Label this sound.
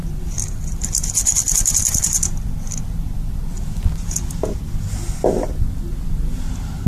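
baby rattle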